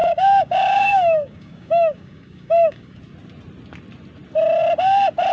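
Dove cooing, loud and close: a three-note phrase ending in a long falling coo, then two short single coos, and the same phrase again near the end.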